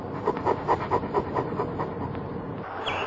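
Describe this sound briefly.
German Shepherd panting, a quick run of short breaths.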